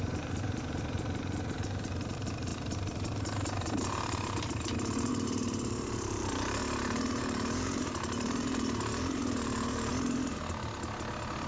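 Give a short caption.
Beta Xtrainer two-stroke dirt bike engine running.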